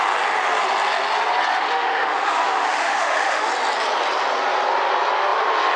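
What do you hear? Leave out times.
Super late model stock cars' V8 engines running laps on a paved oval: a steady drone of several engines together, their pitches sliding up and down as cars come past and move away.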